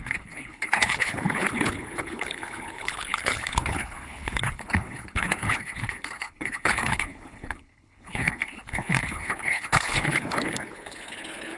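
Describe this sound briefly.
A crab pot with the camera inside is handled and dropped over the side.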